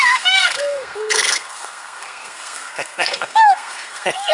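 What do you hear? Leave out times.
Indistinct voices in short rising-and-falling calls, with a few brief breathy noise bursts between them.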